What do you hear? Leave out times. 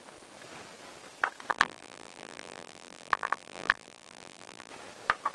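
A handled hex-key driver clicking against and turning in the bolts of a motorcycle engine's clutch cover as each bolt is checked and nipped up: irregular sharp metal clicks and ticks, several in quick clusters.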